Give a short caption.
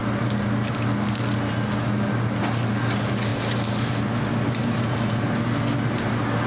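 Paper burger wrappers crinkling in several bursts as burgers are wrapped and packed into a cardboard takeout box, over a steady low machine hum.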